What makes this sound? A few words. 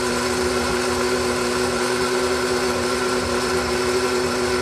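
blender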